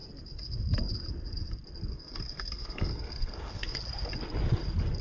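A steady, high-pitched insect drone, with low wind rumble and a few faint knocks underneath.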